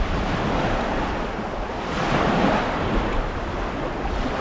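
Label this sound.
sea waves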